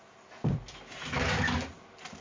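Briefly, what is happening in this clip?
Workbench handling noise.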